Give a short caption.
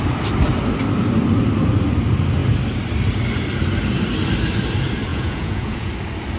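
Series 5000 tram running along its track over steady road-traffic rumble.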